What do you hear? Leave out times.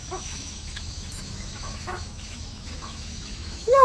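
Scattered short bird calls over a steady, faint high insect drone.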